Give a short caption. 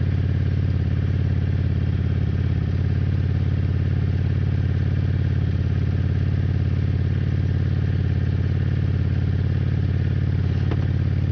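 Yamaha V-Star 650's air-cooled V-twin turned over by the electric starter with a whine, on a weak battery helped by a jump pack.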